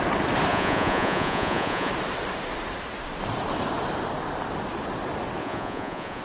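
Small waves washing onto a sandy beach: a steady surf hiss, slowly fading out.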